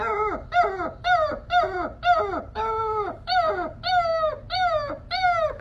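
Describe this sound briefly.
Hound puppy baying.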